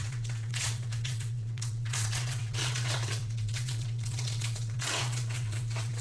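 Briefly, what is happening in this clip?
Foil wrapper of a Prizm football card pack crinkling as it is handled and opened by hand, in a run of irregular rustles.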